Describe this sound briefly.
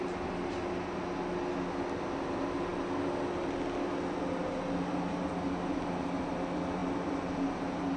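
Steady hum of a JR 103 series electric train car's on-board equipment while the car stands with its doors open, heard from inside the car, with several held tones.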